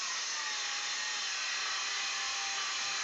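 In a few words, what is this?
circular saw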